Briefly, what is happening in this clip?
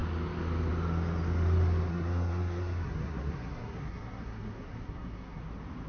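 City street traffic with vehicles passing.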